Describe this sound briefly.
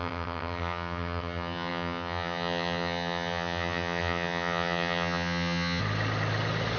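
Kenworth T909 prime mover's diesel engine hauling a loaded semi-trailer, its engine note rising and falling as it pulls away. After a brief rushing swell, the engine drone and tyre noise build as the truck approaches and drives past.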